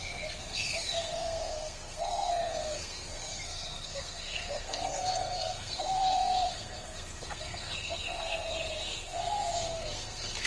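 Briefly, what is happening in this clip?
Birds calling.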